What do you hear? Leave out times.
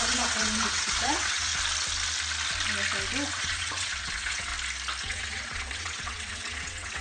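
Breaded chicken schnitzels shallow-frying in hot oil in a pan.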